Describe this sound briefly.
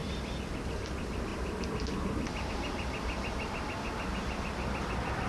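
Outdoor ambience.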